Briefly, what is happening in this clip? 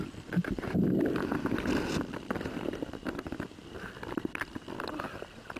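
Sea water splashing and gurgling around a camera moving between the surface and just underwater, in irregular bursts with small knocks.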